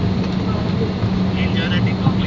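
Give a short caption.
Steady low drone inside an airliner cabin.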